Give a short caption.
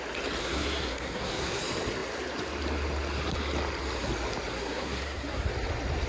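Shallow creek water running steadily over stones.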